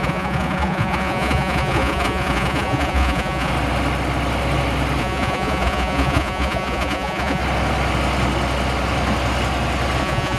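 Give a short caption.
Six-cylinder turbo diesel engine of a 1999 John Deere 330LC excavator, running steadily.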